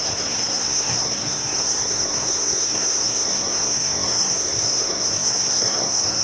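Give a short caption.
Insects, likely field crickets, trilling in a steady, continuous high-pitched chorus over a faint outdoor hiss.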